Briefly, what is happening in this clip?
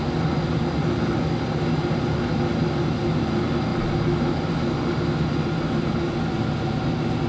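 A steady machine hum with several held tones, unchanging in level throughout.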